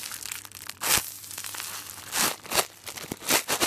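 Clear plastic bag crinkling and crackling as hands squeeze a foam cake-roll squishy inside it, in a series of loud rustling bursts that come quicker near the end.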